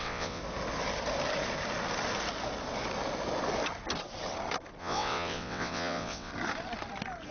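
Skateboard wheels rolling on asphalt, then sharp clacks as the board hits a wooden ledge in a tailslide about three and a half seconds in, and a loud slap as it lands back on the ground about a second later. Voices shout and laugh afterwards.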